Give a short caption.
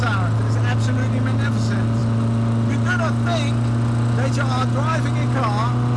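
The Innocenti Coupé's 1098 cc four-cylinder engine, heard from inside the cabin as the car is driven.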